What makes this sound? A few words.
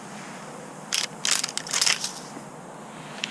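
dry leaves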